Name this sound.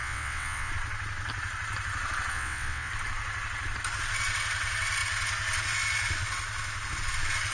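ATV engine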